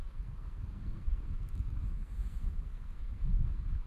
Eichethof, Hohenkammer, Germany - Traffic Sound
At the roadside, Traffic Sound